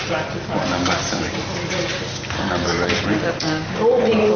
The Vicarage, Vicarage Ln, Kirkby Stephen, UK - Choir Practice
Kirkby Stephen church choir rehearsal. Pearl MS-8 mic and SD MicPre 10t. Part of a set of sounds recorded and mixed by Dan Fox into a sound mosaic of the Westmorland Dales.